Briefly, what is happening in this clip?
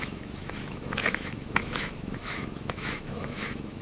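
A soft rubber grooming brush rasping through a cat's fur in short, irregular strokes, with the cat purring softly underneath.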